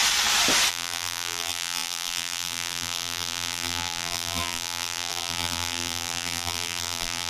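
Spice masala of fried onions, ginger-garlic paste, turmeric and chilli powder sizzling and steaming in a hot pan, with a little water just added: a steady hiss that eases slightly about two seconds in.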